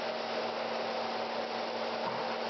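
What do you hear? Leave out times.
Bank of froth flotation cells running, its impeller drives and air supply stirring and aerating copper ore pulp. The result is a loud, unchanging machine hum with a steady whine over a broad hiss.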